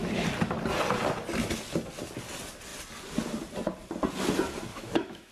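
Cardboard box of a non-stick cookware set being opened and rummaged through: irregular rustling, scraping and light knocks of cardboard and packaging.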